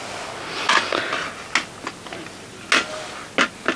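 Metal watercolor palette tin being handled and shut: a handful of sharp clicks and taps at irregular intervals, loudest about a second in and about three seconds in.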